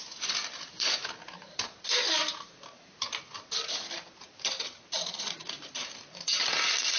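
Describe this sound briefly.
Thin aluminium soda-can pieces being cut with scissors and handled on a table: irregular crinkling, clicking and rattling of the metal, coming in short clusters with brief pauses between them.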